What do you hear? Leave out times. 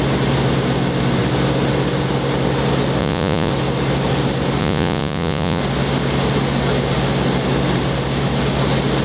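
Light aircraft's piston engine and propeller running steadily in cruise, heard from inside the cockpit as a constant low hum over a rush of air noise.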